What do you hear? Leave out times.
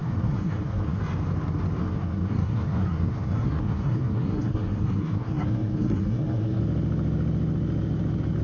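Cobra replica's V8 engine running at a steady cruise, heard from the open cockpit over wind and road noise.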